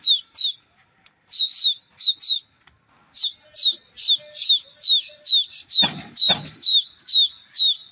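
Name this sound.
bird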